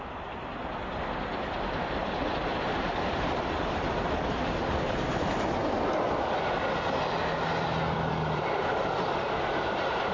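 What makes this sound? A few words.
steam locomotive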